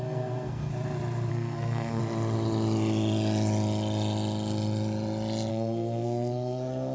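Motorcycle engine running steadily, its pitch slowly rising over the last few seconds.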